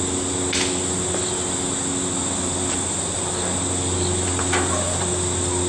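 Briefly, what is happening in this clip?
Steady insect chorus, a continuous high-pitched trill with no break, over a low steady hum.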